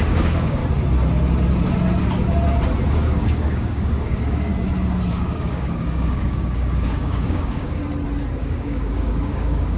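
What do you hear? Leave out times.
Interior sound of a Volvo B7TL double-decker bus driving, heard from the lower deck: a steady low drone of its six-cylinder diesel engine and running gear, with the engine note shifting in pitch a few times as it pulls.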